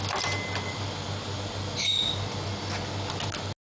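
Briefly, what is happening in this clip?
Peach-faced lovebird working at paper in its tray: a scatter of sharp clicks and scratchy rustles.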